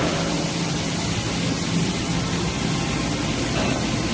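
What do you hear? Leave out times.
Toilet paper packing machine running in a factory.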